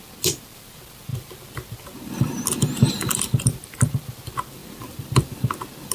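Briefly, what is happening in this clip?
Lock picks working inside a Robur 2391 safe deposit box lock: scattered small, irregular clicks and scrapes.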